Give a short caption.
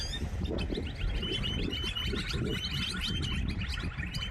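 A flock of small songbirds chirping and twittering, many short calls overlapping without pause, over a steady low rumble.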